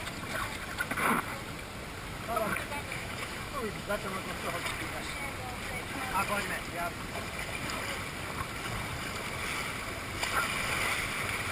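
Water rushing along an inflatable raft with paddle strokes, a brief sharp hit about one and a half seconds in, and faint distant voices. The hiss of rushing water grows louder near the end as the raft runs into whitewater.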